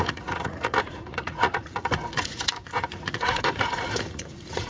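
Basil stems being cut off a potted basil plant: an irregular run of small clicks and leaf rustles.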